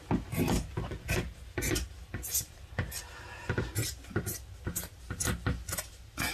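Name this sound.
scissors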